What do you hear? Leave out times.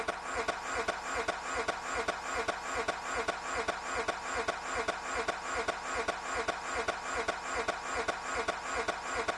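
Toyota 86 engine being cranked over by its starter without catching.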